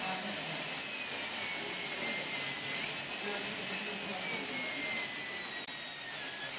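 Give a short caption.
Air-turbine high-speed dental handpiece cutting a typodont tooth for a bridge abutment preparation: a high-pitched whine over a steady hiss, the pitch slowly sagging and springing back up a few times as the bur works the tooth.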